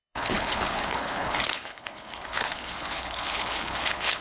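Plastic packaging and a cardboard box being handled during an unboxing: crinkling and crackling, with a few sharp clicks.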